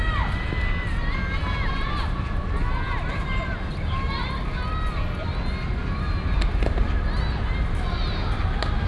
Qingnian Park, Wanhua Dist., Taipei City - walking in the Park
in the Park, Primary school students are practicing softball, traffic sound